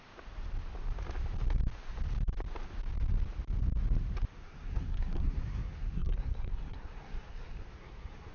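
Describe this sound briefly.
Strong gusting wind buffeting the microphone.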